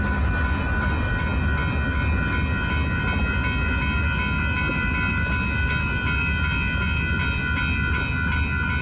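Railroad crossing warning bell ringing continuously, its steady ringing tones over a low rumble.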